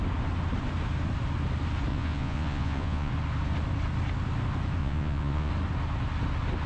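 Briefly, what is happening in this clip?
A vehicle driving on a gravel road, heard from outside the vehicle: steady tyre noise on the gravel over the low hum of the engine, with wind noise on the microphone.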